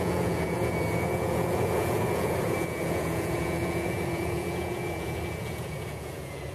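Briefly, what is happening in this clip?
John Deere 8285R tractor's six-cylinder diesel engine working under load, pulling a Lemken Rubin 9 disc harrow through the soil.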